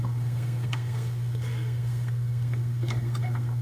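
A steady low hum with a few faint, scattered clicks and taps, like a phone being handled and small toy pieces being touched.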